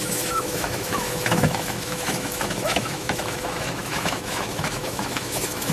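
Puppies scrabbling about in a plastic kiddie pool: irregular light taps and scratches of claws on the plastic, over a faint steady hum.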